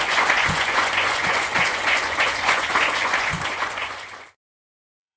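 Live audience applauding, cut off suddenly about four and a half seconds in.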